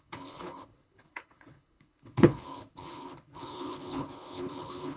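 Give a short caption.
Cordless drill/driver tightening screws through a towel ring's metal mounting plate into the wall, running in short bursts of steady motor whine.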